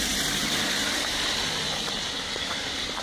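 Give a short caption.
Two vehicles passing on a wet, slushy road one after the other, each a rising and fading hiss of tyres.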